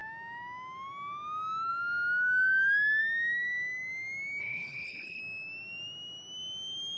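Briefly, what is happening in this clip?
Piezoelectric buzzer element driven by a function generator's sine wave, giving a tone with faint overtones that glides steadily upward in pitch as the frequency is turned up.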